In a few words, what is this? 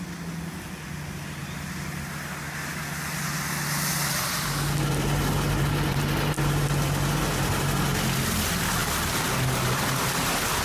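off-road vehicle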